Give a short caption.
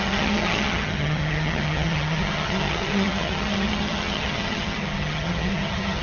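A BMW 325d's 3.0-litre six-cylinder diesel accelerating through the gears through a custom stainless de-cat twin-exit exhaust, in a road tunnel.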